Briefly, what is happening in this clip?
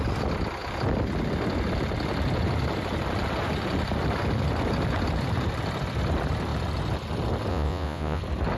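Heavy dump truck's diesel engine idling steadily.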